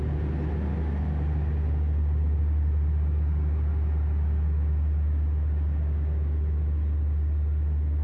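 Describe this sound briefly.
Passenger train rolling slowly along a station platform, heard from on board.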